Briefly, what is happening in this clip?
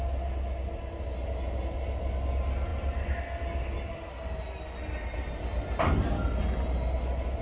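Freightliner Class 66 diesel locomotive, its EMD two-stroke V12 running with a steady low drone and a thin high whine as it creeps forward at walking pace.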